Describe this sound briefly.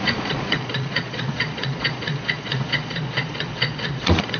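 Mechanical analog chess clock ticking fast and evenly over a low steady hum.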